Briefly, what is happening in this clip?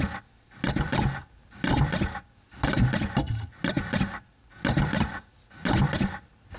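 Robotic wooden box drums of the Modular Rhythm Machine, their sticks driven by small motors, knocking out rhythmic patterns.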